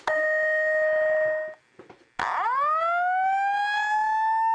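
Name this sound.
fire alarm speaker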